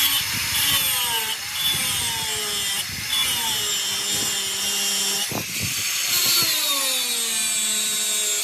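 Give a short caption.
Electric angle grinder with a sanding disc working rusty plow steel. Its motor pitch repeatedly drops and recovers as the disc is pressed into the metal and eased off.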